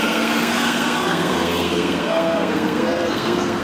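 Street traffic ambience: a steady wash of noise with a vehicle engine running, its hum shifting slightly in pitch about halfway through.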